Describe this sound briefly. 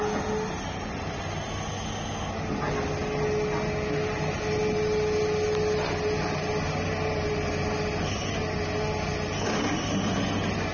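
Tata Hitachi crawler excavator working.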